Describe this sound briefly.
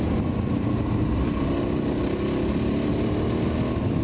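Motorcycle engine running under way, its pitch rising and falling several times with the throttle and gear changes.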